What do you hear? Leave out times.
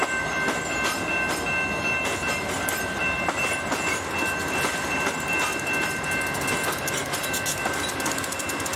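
VIA Rail passenger cars rolling past close by as the train pulls into a station. Their wheels clatter over the rail joints in many quick clicks. A steady high-pitched ringing tone runs throughout.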